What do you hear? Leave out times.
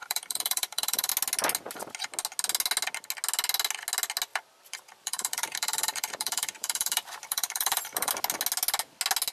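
Hammer tapping a small steel flat bar, driving it under old wood veneer to chip and pry it off a desk top, with quick, irregular metal-on-metal taps and the cracking and scraping of veneer.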